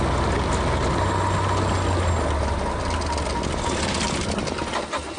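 Cabin noise of a 1958 Cessna 172's air-cooled engine and propeller running at low power, a steady low hum, dying away near the end as the engine is shut down, with a couple of clicks just before it drops off.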